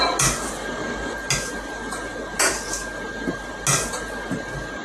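Stainless steel bowl clinking against the counter and the hand as oats and curd are mixed in it by hand: a few sharp, separate clinks about a second apart.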